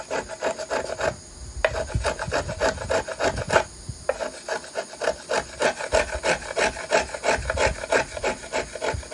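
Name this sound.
hand plane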